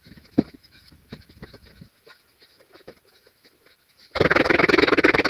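Light wooden clicks and knocks as beehive frame top bars are set into an assembly jig. About four and a half seconds in comes a loud, rapid clatter lasting about a second, which starts again just before the end.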